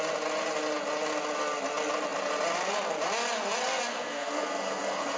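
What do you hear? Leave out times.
Miniature working scale-model internal-combustion engine running, revved by hand at the throttle.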